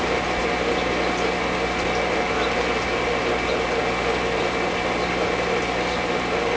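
A steady mechanical hum with hiss, unchanging throughout.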